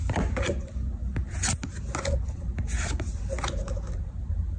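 Pokémon trading cards being slid off a stack one by one by hand: faint soft swishes of card against card, with one sharp tap about a third of a second in.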